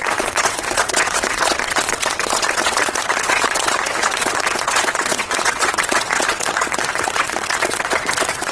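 Audience applauding steadily, a dense sustained clapping that thins slightly near the end.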